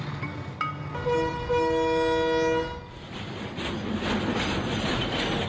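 A train horn blows one loud held chord for nearly two seconds. It is followed by the steady rumble and clatter of a train running past.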